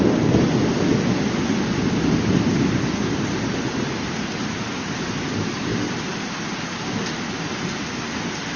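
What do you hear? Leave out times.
Thunderstorm.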